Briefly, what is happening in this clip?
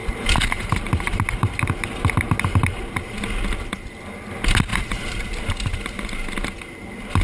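Giant Glory downhill mountain bike ridden fast down a dirt trail: a steady rushing noise with frequent sharp knocks and rattles from the bike over rough ground, which bunch into dense clattering stretches several times.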